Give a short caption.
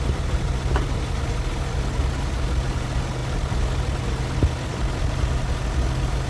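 Nissan 3.5-litre V6 engine idling steadily during an R-134a air-conditioning recharge, with a couple of faint small clicks.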